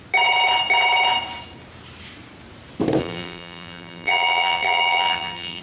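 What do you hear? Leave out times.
Telephone ringing.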